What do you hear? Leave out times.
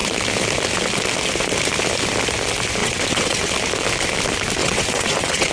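Steady rain falling: a dense patter of raindrops over an even hiss.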